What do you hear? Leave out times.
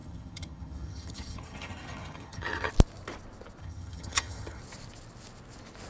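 Phone handling noise: fingers rubbing on the phone, with a few sharp clicks.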